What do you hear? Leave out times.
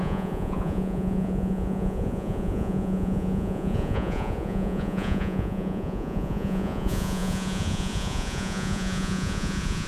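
Die-casting machine running with a steady low hum.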